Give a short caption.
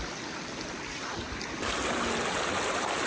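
Shallow creek running over rocks.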